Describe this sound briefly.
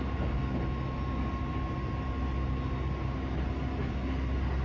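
Yokohama Municipal Subway Blue Line 3000A-series train running, heard from inside the cab.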